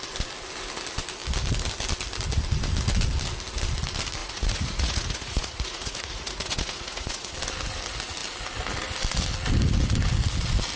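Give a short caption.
Stick-welding arc crackling and sizzling steadily as the electrode burns, with a few low rumbles coming and going.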